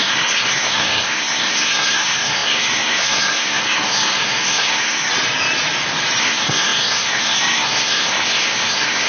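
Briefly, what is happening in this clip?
A large flock of birds calling together, a steady chorus of many overlapping calls.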